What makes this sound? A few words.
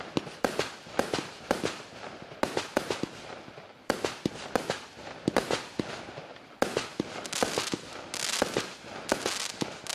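fireworks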